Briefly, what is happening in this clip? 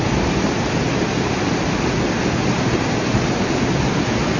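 Water pouring over a small stepped cascade into a shallow pool: a steady, even rushing.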